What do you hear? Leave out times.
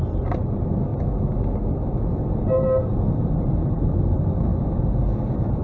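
Steady low rumble of slow-moving traffic heard from inside a car.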